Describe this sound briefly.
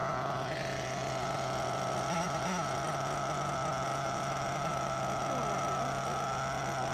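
Hong Nor nitro engine in a 1/8-scale Tamiya TRF801X buggy, just started with a handheld electric roller starter.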